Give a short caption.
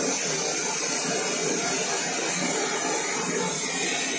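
Handheld gas torch flame hissing steadily while it heats a copper pipe joint for soldering.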